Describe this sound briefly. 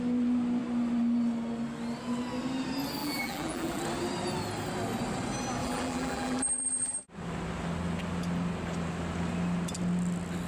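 Lamborghini Aventador's V12 engine running.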